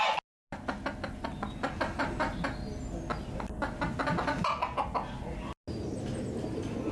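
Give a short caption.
Domestic geese honking loudly, many rapid calls overlapping, for most of the stretch.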